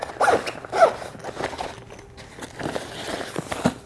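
Zipper on a small fabric gear pouch being pulled in several short, uneven strokes, mixed with the rustle of the nylon bag being handled.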